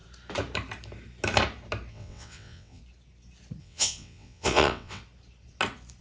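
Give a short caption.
Fly-tying scissors snipping and clicking while a pinch of black bucktail is cut and handled at the vise: a series of short, sharp clicks at irregular intervals.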